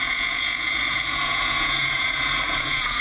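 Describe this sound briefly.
Timberjack 201 log skidder's engine running steadily as the skidder drives across a field, heard close to its exhaust stack.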